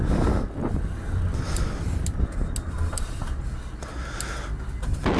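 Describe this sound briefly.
Electric bike motor whining while riding.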